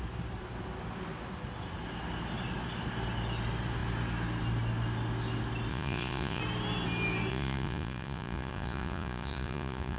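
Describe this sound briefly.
Passenger train moving through a station: a steady low running hum with faint squeals and light clicks.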